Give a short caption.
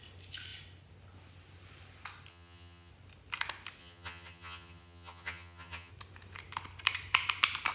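Irregular small clicks and crackles from hands handling glossy slime in a glass tray and tipping glitter out of small plastic containers.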